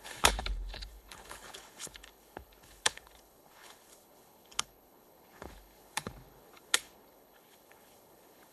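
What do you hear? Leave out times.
Small dead branches and twigs being snapped by hand for firewood: irregular sharp cracks.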